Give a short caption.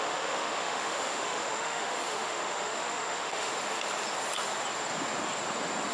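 Outdoor park ambience: a steady, even rush of background noise with one constant high-pitched insect drone over it, and a few faint ticks late on.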